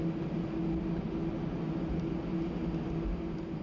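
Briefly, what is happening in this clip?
Airbus A319 cabin noise on the ground: a steady hum.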